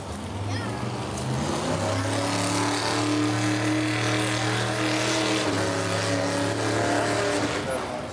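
A motor engine running steadily with a low hum. It grows louder from about half a second in, shifts slightly in pitch a few times, and dies away just before the end.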